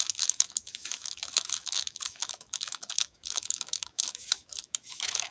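Plastic gummy-bear bag crinkling and crackling as it is handled, an irregular stream of crisp crackles that is busiest near the end.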